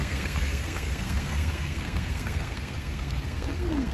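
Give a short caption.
Steady rain pattering, with a low rumble of wind on the microphone.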